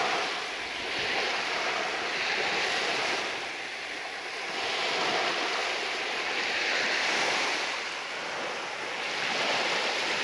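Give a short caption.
Small sea waves breaking and washing up on a sandy beach.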